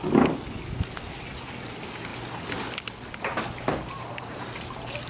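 Water from a garden hose pattering and splashing into an inflatable kiddie pool, a steady spatter of drops.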